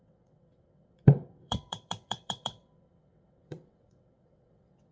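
One knock, then a quick run of six sharp taps at about five a second, with a short ring: an orange plastic measuring spoon knocked against the rim of a glass mixing bowl to shake off oyster sauce. A single tap follows about a second later.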